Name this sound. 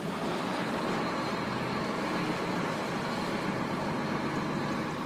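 truck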